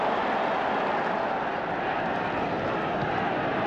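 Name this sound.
crowd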